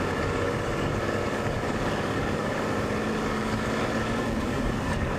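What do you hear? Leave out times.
Dodge Ram's turbo-diesel engine with compound turbos, heard inside the cab, running steadily under way while towing a trailer.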